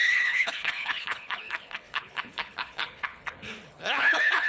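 A man laughing hysterically: a long high shriek of laughter, then a fast run of ha-ha-ha pulses about six a second, and another drawn-out shriek a little before the end.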